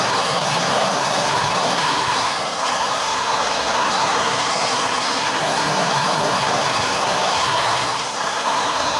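Steady drone of a semi truck's engine and road noise heard inside the cab while driving, with a faint high whine that rises and falls.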